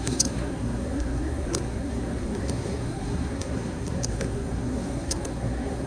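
A few light clicks and taps from a smartphone being handled and tapped, scattered over a low, steady hum.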